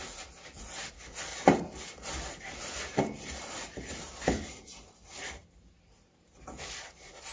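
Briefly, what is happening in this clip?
Bread dough being kneaded by hand in a stainless steel mixing bowl: irregular rubbing and scraping strokes of hands and dough against the metal, with a few sharper knocks as the dough is pressed and turned.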